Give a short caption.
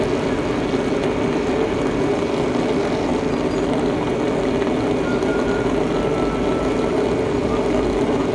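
Steady background hum of a town, like distant traffic, with a few faint, brief chirps here and there.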